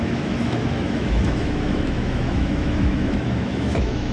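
Loud, steady engine rumble with a constant low hum inside a ferry's enclosed car deck.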